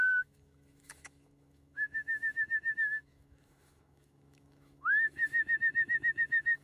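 A whistled recall signal to dogs. It opens with a rising note and a short held note, then comes a run of quick repeated pips at the same pitch, about nine a second, and a second rising note leads into another run of pips.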